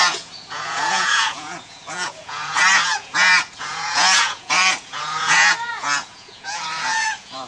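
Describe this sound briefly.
Domestic geese honking over and over in quick runs of short, loud calls, with a couple of brief lulls.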